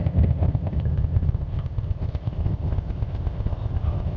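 Motorcycle engines idling steadily, a continuous low, rapidly pulsing rumble.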